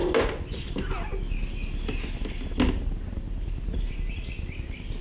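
Plastic hatch lid of a Jackson Kayak Cuda 14 being handled: two sharp clicks about two and a half seconds apart, over a low steady hum. A faint, thin, high whistle sounds through the last second and a half.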